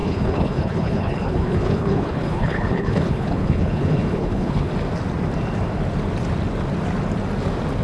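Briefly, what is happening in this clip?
Container freight cars rolling across a steel trestle bridge in a steady low rumble.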